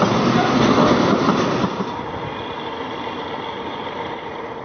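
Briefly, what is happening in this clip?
Long freight train of pocket wagons carrying semi-trailers rolling past, its wheels and wagons rattling with a clickety-clack.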